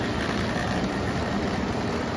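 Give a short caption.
Lionel O gauge freight train running past on three-rail track: a steady rumble of boxcar wheels rolling over the rails and the locomotive's motor hum.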